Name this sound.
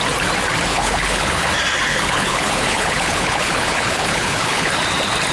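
stream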